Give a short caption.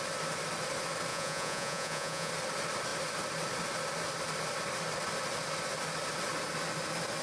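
CNC router spindle running steadily while its bit cuts a polycarbonate sheet: a continuous machine drone with a steady whine, unchanging throughout.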